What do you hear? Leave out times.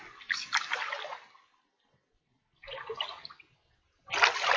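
Shallow river water splashing and sloshing around legs wading through it, in a string of short bursts with near-silent gaps between.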